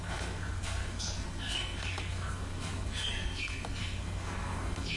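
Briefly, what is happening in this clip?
Computer mouse clicks as drop-down list entries are picked, over a steady low electrical hum.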